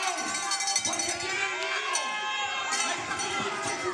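Crowd of spectators shouting and cheering over one another, loud and busy, with no single voice standing out.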